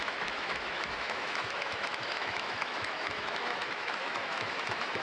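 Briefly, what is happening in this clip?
Concert audience applauding: dense, steady clapping from many hands.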